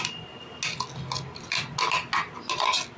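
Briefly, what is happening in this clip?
A steel spoon scraping and tapping against glass bowls as a chopped onion mix is knocked out of one bowl into another.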